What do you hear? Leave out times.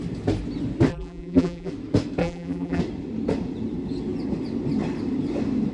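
Train running on the track.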